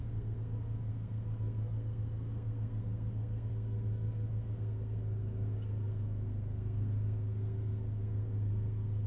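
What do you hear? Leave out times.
Toyota car engine idling steadily, heard from inside the cabin as a constant low hum.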